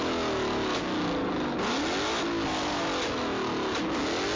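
A car engine revved hard over and over, its pitch climbing and dropping roughly once a second, with a few sharp exhaust cracks between revs.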